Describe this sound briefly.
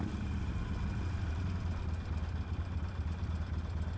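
Harley-Davidson motorcycle's V-twin engine running steadily under way.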